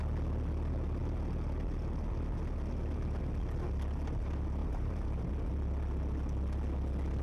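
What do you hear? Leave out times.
GAZ-67's four-cylinder flathead engine running steadily as the jeep drives, a loud deep drone heard from inside the open-topped cab, mixed with wind and road noise.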